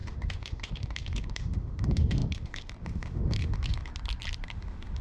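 Aerosol spray paint can being shaken, its mixing ball rattling rapidly in bursts, with some wind rumble on the microphone.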